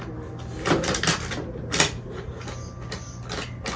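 Light clicks and knocks of hard plastic as toy cars and a plastic car-wash playset are handled: about half a dozen scattered taps, the sharpest about a second and two seconds in.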